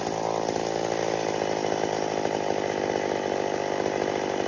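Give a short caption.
McCulloch SP81 two-stroke chainsaw cutting deep in a big log, the engine held steady under load by the cut.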